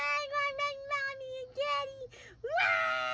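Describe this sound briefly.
A high-pitched voice wailing and screaming without words, in several long, drawn-out cries that rise and fall.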